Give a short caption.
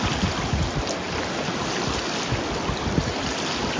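Wind buffeting the microphone in irregular low gusts over the steady rush of river water in a dam's tailwater.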